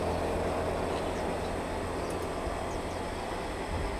In the railway level crossing, Train traveling through, The weather is very hot
Zoom H6 MS+Rode NT4